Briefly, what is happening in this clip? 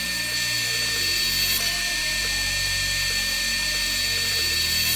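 Drill press running, its twist drill boring through a machined metal hub flange.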